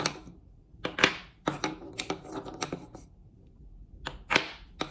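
Wooden balls clacking against a wooden spoon, a wooden bowl and wooden cups as they are scooped up and dropped in. A quick run of sharp clicks and knocks comes about a second in, then a few single knocks near the end.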